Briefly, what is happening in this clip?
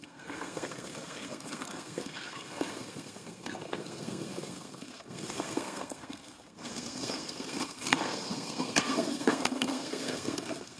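Dry noodles going into a large pot of boiling masala water and being stirred with a metal ladle: the bubbling water.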